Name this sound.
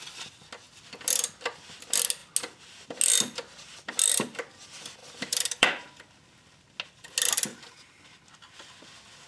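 ratchet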